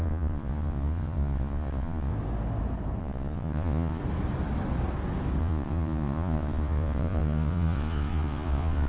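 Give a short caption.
Street traffic: cars driving past with a steady rumble of engines and tyres.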